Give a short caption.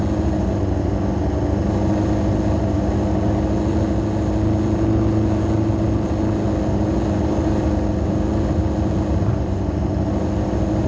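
Micro sprint car's Yamaha R6 inline-four motorcycle engine idling steadily, heard close up from the car itself.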